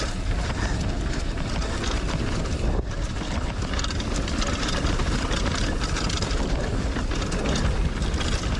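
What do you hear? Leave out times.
Wind rushing over an action camera's microphone as a Dartmoor Hornet hardtail mountain bike rides down a dirt trail, with steady tyre noise and many quick knocks and rattles from the bike over bumps.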